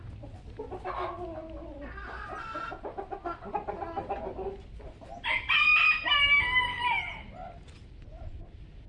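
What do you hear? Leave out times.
Backyard chickens.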